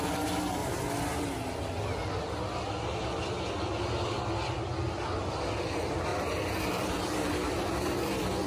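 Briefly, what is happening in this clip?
A field of 410 sprint cars racing on a dirt oval, their 410-cubic-inch V8 engines running loud and unbroken.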